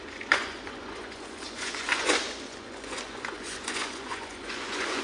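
Kraft paper and plastic packing sheets crinkling and rustling as a large paper-wrapped acrylic sign is handled, with a sharp snap about half a second in and a louder crackle of paper a little after two seconds.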